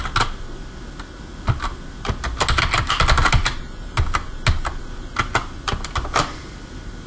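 Computer keyboard keystrokes, typed in short quick runs with pauses between them.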